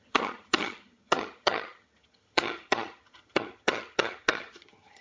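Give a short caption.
Mallet lightly tapping the valve cover of a Suzuki GSX-R750 engine, about twenty sharp knocks, often in quick pairs, to break the cover loose from its gasket seal.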